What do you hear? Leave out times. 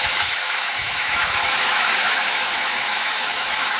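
Curry leaves and green chillies sizzling and spluttering in hot oil in an iron kadhai, a tempering (tadka) of mustard seeds, chillies and curry leaves. The sizzle starts suddenly as the leaves hit the oil and stays steady.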